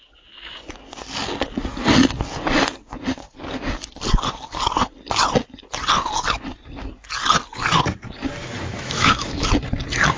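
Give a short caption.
Mouthfuls of freezer frost crunched and chewed, a long run of crisp, irregular crunches with a couple of short pauses.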